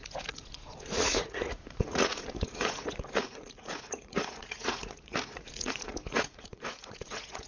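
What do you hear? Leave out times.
Close-miked eating of jajangmyeon (Korean black bean noodles): the noodles being slurped in and chewed.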